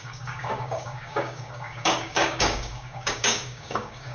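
Aluminium pressure cooker lid being pressed on and locked shut, with quiet handling in the first half, then about five sharp metal clacks of lid, handles and pot knocking together.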